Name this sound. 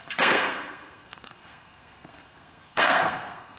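baseball glove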